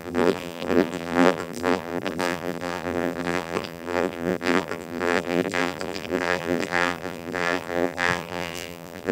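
Mouth chewing baked chunks of Argo laundry starch and cornstarch in a steady run of crunchy, squeaky bites, about two a second.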